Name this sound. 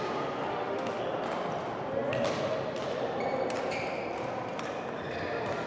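badminton racket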